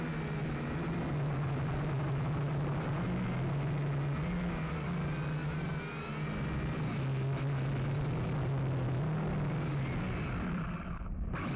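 Quadcopter drone's electric motors and propellers, heard up close through the drone's own camera: a loud, steady hum with a whine above it, stepping up and down in pitch as the throttle changes.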